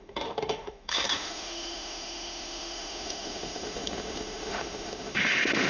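A sharp click about half a second in, then a small electric motor, a car windscreen-wiper motor run from a car battery, hums at a steady pitch for about four seconds. Near the end, loud irregular clattering and tapping starts as the parts move against one another.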